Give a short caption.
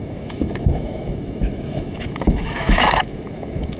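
Hands and shoes on an artificial climbing wall: scattered knocks and taps on the holds and textured panels.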